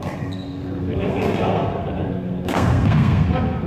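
A badminton racket hitting a shuttlecock with a sharp crack a little before the middle, followed by a heavy thud, with players' voices echoing around a large sports hall.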